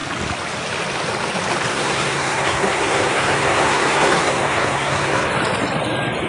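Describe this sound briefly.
Small stream flowing.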